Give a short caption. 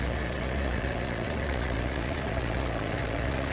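Vehicle engine idling steadily, with an even low pulsing hum.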